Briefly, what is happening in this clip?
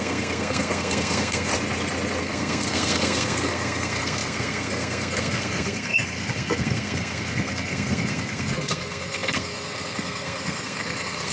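Mercedes Unimog fire engine's diesel engine running, with a few sharp clicks and knocks.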